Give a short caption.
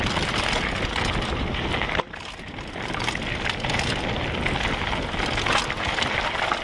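Trek Remedy 9 mountain bike running fast down a rocky gravel trail: tyres crunching over loose stones and the bike rattling, a dense steady noise full of small knocks, with wind rushing over the microphone.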